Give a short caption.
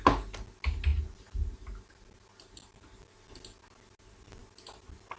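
Computer keyboard keys and mouse buttons clicking sparsely while values are entered into a form.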